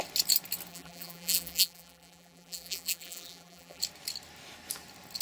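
Small metal items jingling in quick, irregular clinks while someone walks, with a faint steady low hum in the first half.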